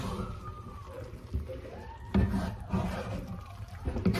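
Wooden spoon stirring and scraping steak and rice in a pot, with two sharp knocks against the pot, one about halfway through and one near the end.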